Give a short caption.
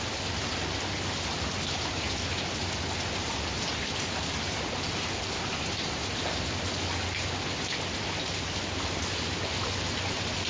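Heavy downpour of rain falling steadily.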